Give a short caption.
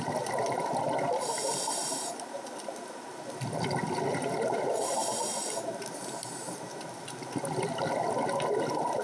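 Scuba diver breathing through a regulator.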